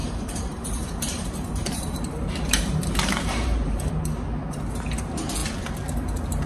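Rosy-faced lovebird bathing in a small water dish: splashing and wing-flapping as a patter of small clicks and splashes, busiest about two and a half to three and a half seconds in, over a steady low hum.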